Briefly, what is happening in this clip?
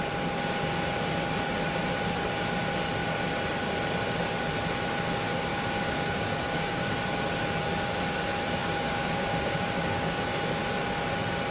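Boeing 737-800 turbines running steadily while the airliner stands on the apron: an unchanging turbine whine, with several held high tones over an even rush.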